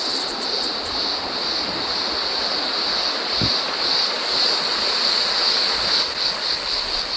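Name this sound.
river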